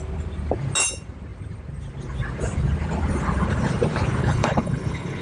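Steady low mechanical drone, like an engine running in the workshop, with one sharp metal click about a second in.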